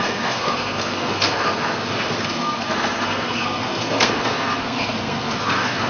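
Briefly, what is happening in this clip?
Automatic powder sachet packaging machine running.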